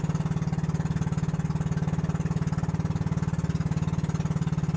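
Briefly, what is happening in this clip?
Boat engine running steadily under way, a constant low drone with a fast, even pulse.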